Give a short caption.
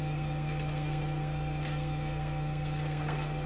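Cylinder King honing machine running, its honing stones stroking up and down in a cylinder bore of an LS engine block with a steady deep hum and a few higher steady tones.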